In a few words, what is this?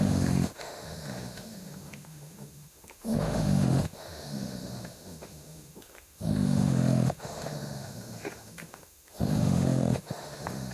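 dog snoring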